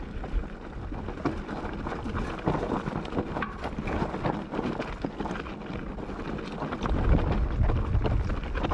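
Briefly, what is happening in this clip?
Mountain bike rolling down rocky singletrack: tyres crunching and clattering over loose stones, with many small knocks and rattles from the bike.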